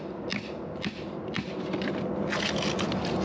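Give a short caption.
Hammer striking a steel chisel driven into a quartz vein.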